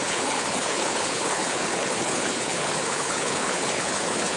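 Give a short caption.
River rapids in high water rushing over and around rocks: a steady, unbroken rush that does not change.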